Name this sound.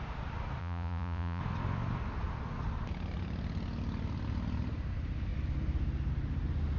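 vehicle engine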